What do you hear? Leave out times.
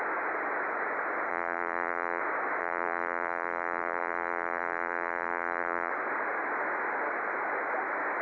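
Amateur radio receiver on the 40-metre band giving a steady hiss of band noise through its narrow voice passband, with a faint high steady tone above it. The station being listened for has faded down into the noise.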